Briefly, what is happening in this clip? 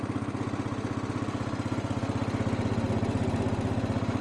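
Cub Cadet 107's Kohler K241 10 hp single-cylinder engine starting.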